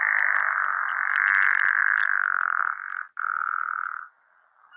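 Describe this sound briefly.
Pickerel frog calling.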